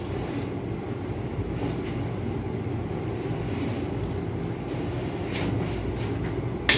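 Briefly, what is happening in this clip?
Metal hand tools clinking and knocking against the steel battery rack and batteries during a UPS battery replacement: about half a dozen sharp, separate clinks.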